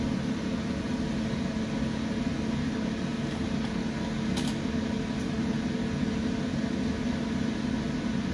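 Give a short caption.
Electric fan motor running with a steady hum and whir.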